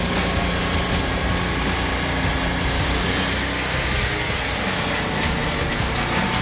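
Petrol engine of a Turbo Sawmill M12 portable circular-blade sawmill running steadily under load as its blade cuts along a log.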